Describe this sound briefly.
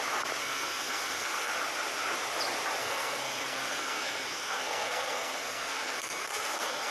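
A skier boarding a chairlift at the bottom station.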